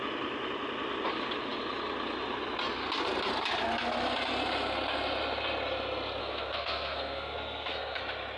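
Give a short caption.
Farm tractor's diesel engine running steadily as it pulls a spring-tine cultivator through dry soil.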